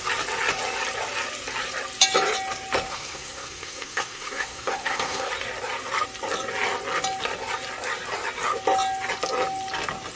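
Sliced onions with ginger and garlic sizzling in hot oil in a metal pot, stirred with a steel ladle that scrapes and clinks against the pot. A sharp clink about one and a half seconds in is the loudest moment, and it and a few later clinks ring briefly.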